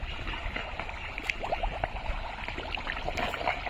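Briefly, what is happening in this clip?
Thick, watery pond mud squelching and splashing irregularly as a person wades through it and digs into it with his hands.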